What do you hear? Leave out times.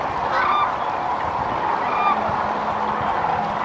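A large flock of sandhill cranes calling together: a dense chorus of many overlapping calls.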